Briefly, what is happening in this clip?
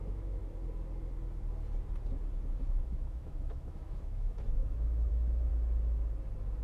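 Car engine idling, heard from inside the cabin.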